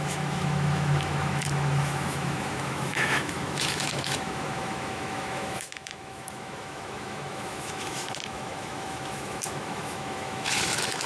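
Plastic pony beads clicking against one another as the strung beadwork is handled and moved, in several short clusters of clicks, over a faint steady high-pitched hum.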